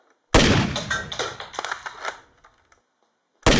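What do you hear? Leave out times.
A LEGO brick model of an AA-12 shotgun firing.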